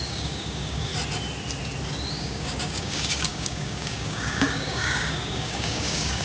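Birds calling faintly in the background: short gliding whistles and a couple of brief calls. There are light scrapes and one sharp tap about halfway through as drawing tools are moved on paper.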